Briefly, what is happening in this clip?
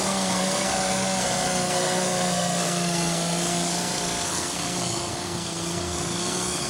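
A diesel pulling tractor running at full throttle, hauling a weight-transfer sled down the track, its engine note holding steady under load.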